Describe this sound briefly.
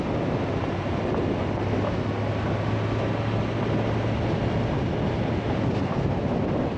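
Wind buffeting the microphone of a camera on a moving vehicle, over tyre and road noise from driving a gravel road.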